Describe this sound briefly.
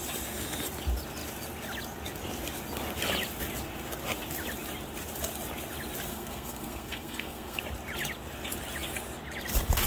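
Small flock of jumbo wild-type coturnix quail in a straw-bedded pen, with faint scattered clicks, rustles and soft calls.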